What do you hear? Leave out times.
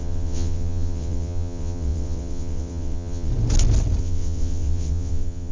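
Steady low rumble, with a few faint clicks or knocks scattered through it.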